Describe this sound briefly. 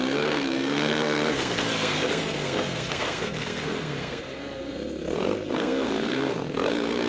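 Off-road motorcycle engine, heard from on the bike, revving up and dropping back again and again as it rides a rutted dirt trail.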